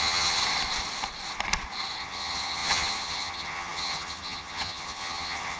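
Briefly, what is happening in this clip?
Bicycle riding along a rough off-road track, heard through a head-mounted action camera: a steady rush of tyre and wind noise with scattered sharp knocks and rattles from bumps.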